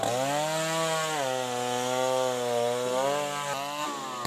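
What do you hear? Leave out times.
Chainsaw cutting through the trunk of a fallen durian tree.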